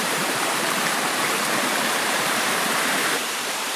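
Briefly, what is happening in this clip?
Steady rushing of running water, like a stream or small waterfall.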